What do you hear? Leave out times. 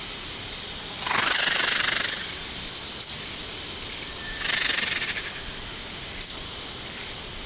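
Outdoor nature ambience.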